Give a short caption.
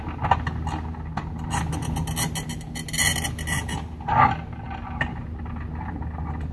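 Bottle cutter's cutting wheel scoring a square glass bottle as it is worked along the rollers: faint, irregular scratching and clicking, in short strokes with pauses between.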